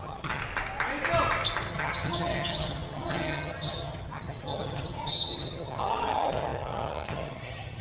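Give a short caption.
Basketball game sounds in a gymnasium: a ball bouncing on the hardwood floor and players and spectators shouting.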